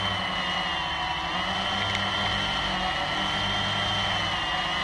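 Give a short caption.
Blade 350QX quadcopter's electric motors and propellers whirring, the pitch wavering as the throttle shifts, with a few sharp knocks.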